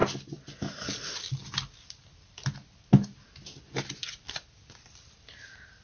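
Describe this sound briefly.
A deck of oracle cards handled by hand: a short rustle of shuffling cards.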